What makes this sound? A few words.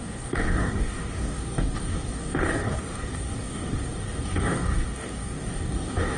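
kayak paddle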